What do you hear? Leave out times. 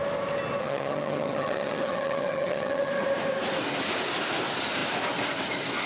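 Freight train of open hopper wagons passing close by at a level crossing: a loud, steady rumble and clatter of steel wheels on the rails, with high wheel squeals.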